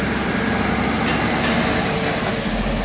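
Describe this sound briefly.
A car driving past on a town street.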